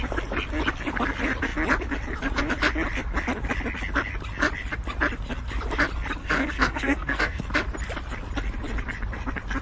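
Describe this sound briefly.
A flock of ducks quacking, with many short quacks overlapping in a busy chatter.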